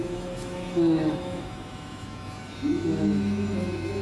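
A cordless electric hair clipper buzzing steadily as it shaves the undercut at the nape. Voices talk underneath it.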